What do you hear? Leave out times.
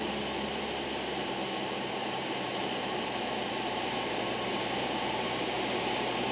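Cabin noise of a light high-wing single-engine airplane with the engine throttled back to idle for a power-off stall, under a steady rush of air.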